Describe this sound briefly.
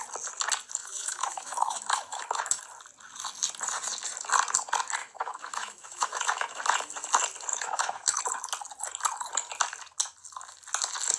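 Close-miked eating of roast chicken: a dense, continuous run of crisp clicks and wet smacks as meat is bitten off and chewed.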